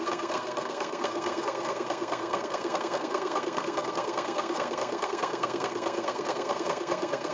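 Electric domestic sewing machine running steadily, its needle making a rapid, even stitching rhythm as it edge-stitches a folded hem.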